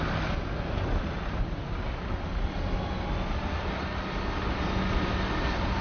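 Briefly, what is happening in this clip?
Fendt 724 tractor's six-cylinder diesel engine running steadily while pulling a six-furrow reversible plough.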